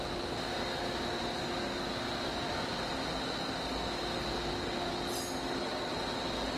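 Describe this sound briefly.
Steady hum and whir of running machinery, with a constant high whine over a low drone, at the rear of a powered-up vertical machining center.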